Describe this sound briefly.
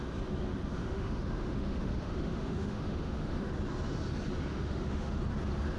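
Steady low drone of the oil tanker Kairyu Maru's diesel engine as the ship passes slowly by, with a constant hum over a deep rumble.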